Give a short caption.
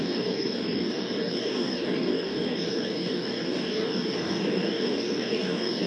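Van's RV-12's Rotax 912 four-cylinder engine and two-blade propeller running steadily in flight, heard inside the cockpit.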